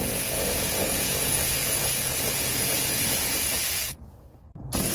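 Cordless electric ratchet running steadily as it backs out a seat-track bolt, stopping for under a second about four seconds in and then starting again.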